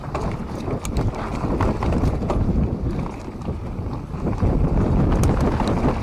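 Wind rushing over the on-bike camera's microphone as a mountain bike descends a dirt trail, with tyres rumbling over the ground and scattered clicks and rattles from the bike. The rush grows louder about four and a half seconds in.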